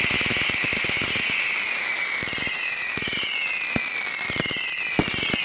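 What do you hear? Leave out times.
Röder Crackling Screamer firework going off: a loud screaming whistle that falls in pitch over a steady crackle.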